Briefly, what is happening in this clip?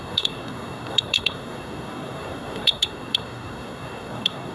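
Radalert Inspector Geiger counter clicking.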